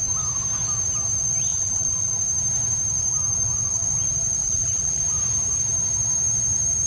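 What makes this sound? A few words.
insects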